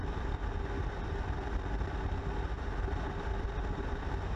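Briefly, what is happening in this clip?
Motorcycle riding at steady road speed: a constant engine drone mixed with a heavy rush of wind and road noise.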